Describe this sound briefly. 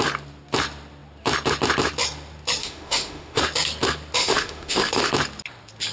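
Irregular crunching and crackling of dry leaf litter and brush, a close run of short sharp crackles with brief gaps.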